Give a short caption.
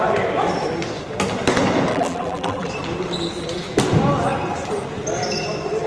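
Floorball game sounds echoing in a large sports hall: frequent sharp knocks of sticks on the plastic ball and on the boards, under players' shouts and calls.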